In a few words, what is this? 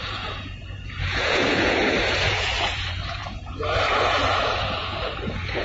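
waves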